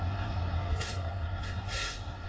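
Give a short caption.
WDP-4D diesel-electric locomotive, with an EMD 710 two-stroke V16 engine, running under load as it pulls a passenger train away from the platform.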